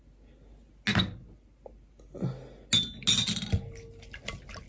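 A utensil clinking against a bowl: a few sharp clinks with short ringing, then quick light repeated clicks near the end as eggs are beaten in the bowl.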